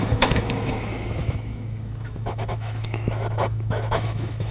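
Pen scratching on a paper envelope in short strokes, with a few light clicks, over a steady low hum.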